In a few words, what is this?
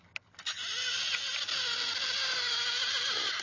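toy train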